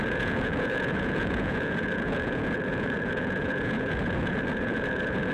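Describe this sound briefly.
Steady, loud wind and road noise rushing over an action camera mounted low on a road racing bicycle riding at speed, with a steady high whine over it.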